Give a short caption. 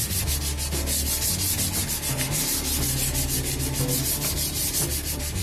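Fine sandpaper rubbed by hand over a painted car bumper in rapid, even back-and-forth strokes. This sanding flattens out a deep scratch before the bumper is repainted with spray paint.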